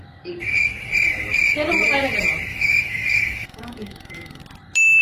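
Cricket-like chirping, about three pulses a second, lasting about three seconds. Near the end a sudden steady high beep starts and is the loudest sound.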